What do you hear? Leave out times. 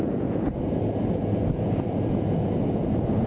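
A center console bay boat under way, heard on board: a steady engine drone under hull and wind noise, holding an even pace throughout.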